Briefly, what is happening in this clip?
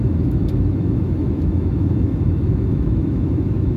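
Boeing 757-200 cabin noise in flight: the steady, even rumble of the engines and the airflow past the fuselage, heard from inside the cabin, with a faint high whine above it.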